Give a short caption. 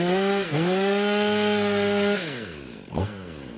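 Stihl MS 500i fuel-injected two-stroke chainsaw revving and cutting through firewood rounds. The engine pitch sags as the chain bites and climbs again between cuts, with quick throttle blips.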